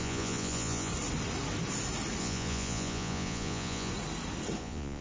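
Steady running noise of a moving passenger train heard from inside the carriage: wheels on the rails and rushing air, easing slightly near the end.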